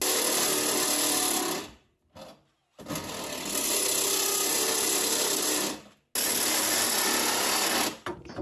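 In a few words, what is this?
power tool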